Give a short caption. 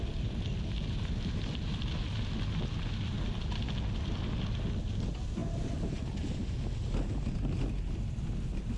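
Steady wind buffeting the microphone of a GoPro carried on a moving gravel bike, a loud low rumble, with tyre noise and faint scattered ticks from the bike underneath.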